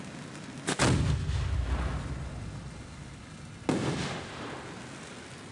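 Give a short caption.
Fireworks going off close at hand.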